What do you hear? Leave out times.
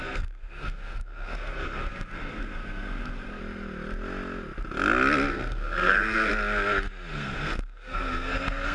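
Honda CRF150 dirt bike's four-stroke single-cylinder engine revving up and falling back again and again as the throttle is opened and shut around a motocross track, with knocks and rattles from the bike running over bumps and a steady rush of wind.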